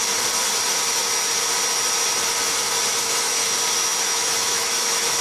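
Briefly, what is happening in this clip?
CNC spindle at 6000 rpm engraving acrylic with an indexable carbide-insert engraving tool, under a jet of chilled air blown onto the cut. The sound is a loud, steady hiss with several held whining tones, unchanging throughout.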